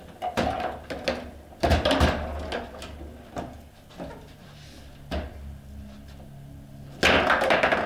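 Table football game in play: a series of sharp plastic knocks and clacks as the ball is struck by the figures and the rods are worked, with the loudest hard strike about seven seconds in.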